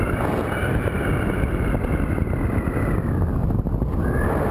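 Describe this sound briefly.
Multiplex EasyStar RC glider in flight: its electric motor and propeller buzz under heavy wind rush on the nose-mounted GoPro's microphone.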